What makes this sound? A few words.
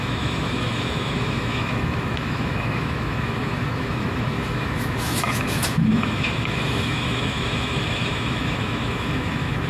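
tone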